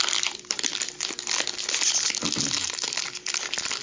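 Foil wrapper of a 2022 Topps Series 1 jumbo baseball card pack crinkling and tearing as hands pull it open, a dense run of small crackles.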